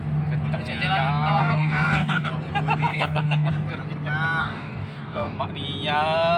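Honda Jazz engine heard from inside the cabin while driving, a steady drone that drops in pitch about four and a half seconds in. It runs smoothly under way after a carbon-cleaning tune, without the stutter (brebet) it used to have on gear changes. Voices sound over it.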